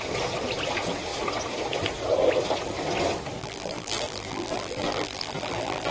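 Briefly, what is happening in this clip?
African elephants drinking at a waterhole: irregular splashing and pouring of water as they draw it up their trunks and empty it into their mouths.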